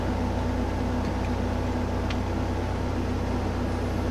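Steady machine hum at an even level, with two faint light clicks about one and two seconds in.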